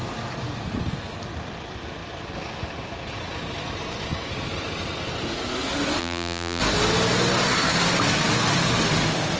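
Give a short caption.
Mercedes-Benz Citaro G C2 articulated city bus pulling away.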